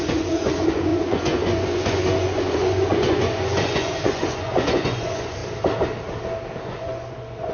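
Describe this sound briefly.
A Seibu Ikebukuro Line electric train passing close by a level crossing, its wheels clacking over rail joints and its traction motors whining, rising in pitch.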